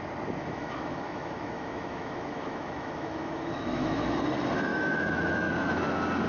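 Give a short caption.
Machinery of a ZJ30 land drilling rig running with a steady mechanical din.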